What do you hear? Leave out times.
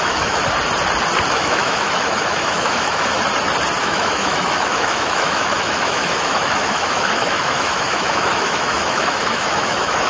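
A shallow rocky stream rushing over and between boulders: a steady, even splash and hiss of running water.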